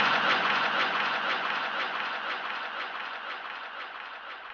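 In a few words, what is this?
audience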